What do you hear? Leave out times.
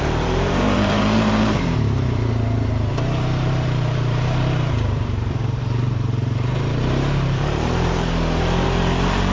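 2023 Polaris Sportsman 570's single-cylinder 567cc four-stroke engine pulling the ATV over a dirt track at around 4,600–5,000 rpm. The revs drop and climb again several times as the throttle is eased off and opened.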